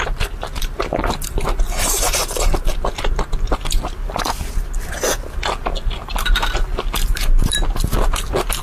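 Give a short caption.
Close-miked eating: biting and chewing, a dense irregular run of short clicks and smacks.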